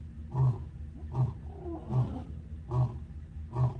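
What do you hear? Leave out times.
Male African lion roaring: a few long, deep moaning roars.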